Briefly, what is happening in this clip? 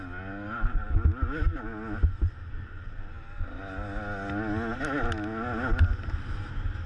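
Onboard sound of a KTM 125 EXC two-stroke enduro motorcycle being ridden hard, the engine revving up and down again and again through throttle and gear changes. Wind and bumps thump low on the helmet-mounted camera's microphone throughout.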